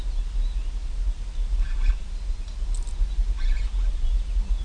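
Low, fluttering wind rumble on the microphone, with a few faint bird chirps about two and three and a half seconds in and a short click near three seconds.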